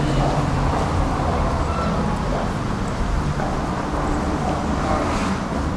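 Steady low vehicle rumble.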